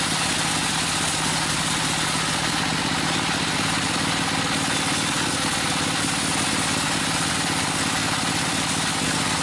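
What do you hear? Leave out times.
Band sawmill running steadily, a motor's even hum under the hiss of the blade, sawing a teak log into a slab.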